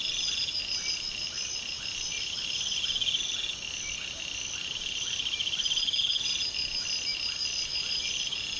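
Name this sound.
crickets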